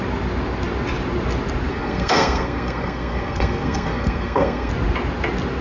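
Metal clanking as a garden tractor's snow plow blade is worked loose from its mount: one sharp, loud clank about two seconds in and a softer one about two seconds later, with a few light knocks between.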